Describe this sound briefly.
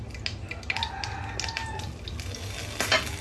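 Sausages sizzling and crackling in a frying pan, with the scrape of stirring.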